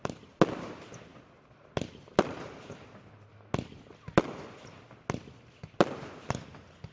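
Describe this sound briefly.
A Mega Blitz 36-shot firework cake firing in sequence.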